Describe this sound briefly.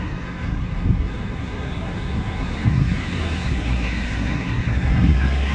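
City street traffic: engine rumble and tyre noise of passing cars.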